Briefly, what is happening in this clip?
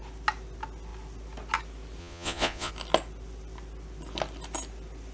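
Scattered light clicks and taps of small hard objects being handled on a workbench, irregular and in short clusters, over a faint steady hum.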